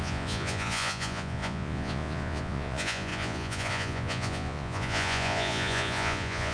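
Street-stall ambience: a steady rumble of passing traffic with scattered clinks and clatter of cutlery and dishes.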